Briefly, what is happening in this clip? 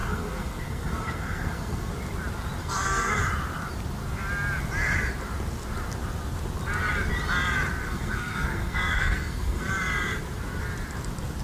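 Birds giving short calls over and over in quick runs.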